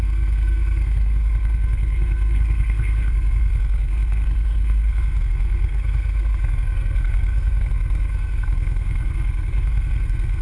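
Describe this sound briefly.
Can-Am ATV engine idling steadily while the machine stands still, a low, even rumble heard close up from a camera mounted on the quad.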